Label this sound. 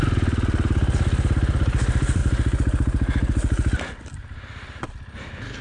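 dirt bike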